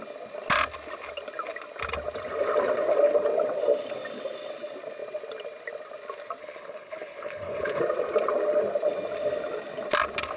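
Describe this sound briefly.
Underwater sound of a scuba diver breathing through a regulator.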